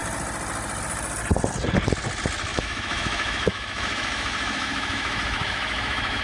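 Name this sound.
tractor engine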